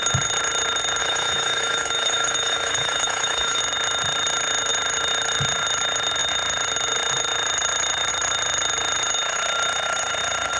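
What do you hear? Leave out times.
Loud, continuous alarm-type ringing, held steady and unbroken.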